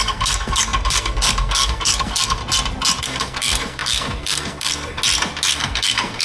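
Ratchet wrench clicking rapidly and evenly as bolts on a steel tub rack are tightened.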